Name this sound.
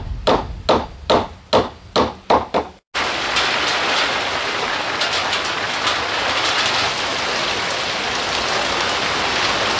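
hammer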